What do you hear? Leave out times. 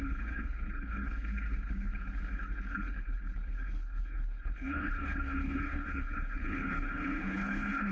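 Small two-stroke engine of a Yamaha PW mini dirt bike running under way, its pitch rising and falling as the throttle opens and closes, with wind buffeting the microphone.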